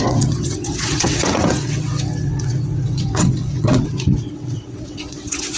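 Handling noise from an MDF wooden wall clock being moved and hung on a wall: irregular light clicks and taps, most of them about half a second in and again around three and a half seconds in, over a faint steady hum.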